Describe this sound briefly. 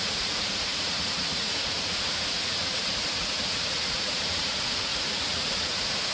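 Waterfall: a steady, even rush of falling water that does not change.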